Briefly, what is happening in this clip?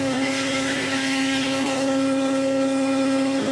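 Motorised forklift battery changer running: a steady electric-motor hum with several held tones.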